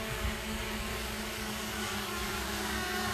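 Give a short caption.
Small DJI Mini-series quadcopter drones hovering, their propellers giving a steady buzzing whine made of several held tones.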